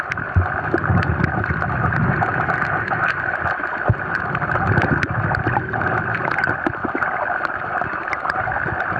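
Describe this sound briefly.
Underwater sound: a steady rushing water noise with many small clicks and crackles.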